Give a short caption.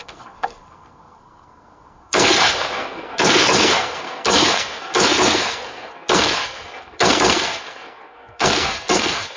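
An M4-style AR-15 rifle fired about fifteen times in quick, uneven succession, each shot trailing off in a short echo. A few light metallic clicks and clanks follow as the rifle is handled.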